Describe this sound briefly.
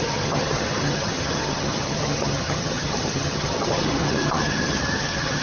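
Steady background hiss, with a few faint taps as a hand mixes flour and liquid in a glass bowl.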